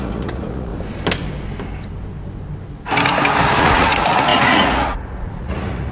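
A para hockey sledge scraping and skidding on ice for about two seconds midway, over a low steady hum, with a single sharp click earlier.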